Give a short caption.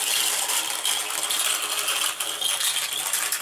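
A pack of nine Micro Drifters toy cars rolling on their ball bearings down a plastic gravity race track, a dense, continuous clattering rattle of many small cars running and knocking against each other and the track walls.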